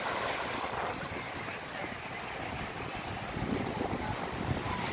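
Small waves breaking and washing up a sandy shore, with wind buffeting the microphone, in stronger gusts near the end.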